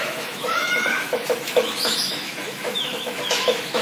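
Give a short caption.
Animal calls in the open air: scattered short calls with a few rising cries.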